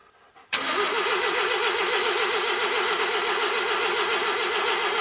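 Long-stored 1985 Mazda RX-7's 13B twin-rotor engine being cranked by its starter: a sudden clunk well under a second in, then a steady, evenly pulsing cranking sound as the engine turns over without catching.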